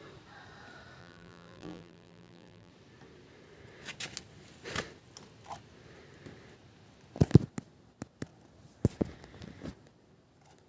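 A run of sharp plastic clicks and knocks as a plastic funnel is worked into a motorcycle engine's oil filler hole. The loudest come about seven seconds in and again about nine seconds in.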